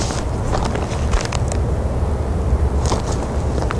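A raccoon biting and tearing at a plastic zip-top bag: irregular crinkling and crackling of the plastic with sharp clicks now and then.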